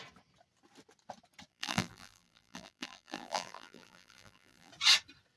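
Styrofoam packaging and plastic bags rustling, squeaking and scraping as a metal reach pole is worked through dumpster trash. The handling makes scattered clicks, with a sharp knock about two seconds in and a louder scratchy crinkle just after five seconds.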